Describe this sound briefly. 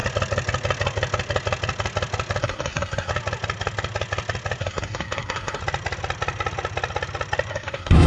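Universal U445 DT tractor's diesel engine running steadily while driving a rotary tiller, loud and heavy from inside the cab.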